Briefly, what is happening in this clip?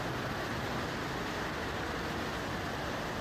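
Fast mountain river rushing: a steady, unbroken noise of running water.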